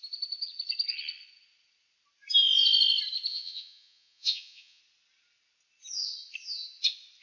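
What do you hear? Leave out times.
Jungle ambience of bird calls: high chirps, falling whistles and fast trills in separate bursts, with short silences between them.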